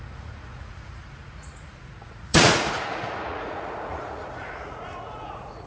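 Homemade black-powder cannon firing once, about two and a half seconds in: a single loud blast that dies away over a couple of seconds.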